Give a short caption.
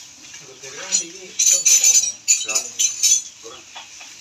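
A motor vehicle passes on the road.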